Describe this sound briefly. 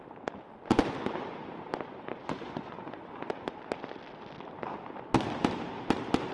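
Many fireworks and firecrackers going off at once: a dense, unbroken run of bangs, pops and crackles.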